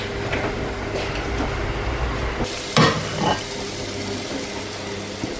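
Food sizzling steadily in a frying pan, with one sharp clink of a utensil about two and a half seconds in.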